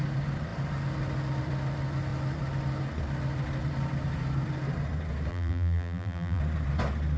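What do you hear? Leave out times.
Truck engine running steadily.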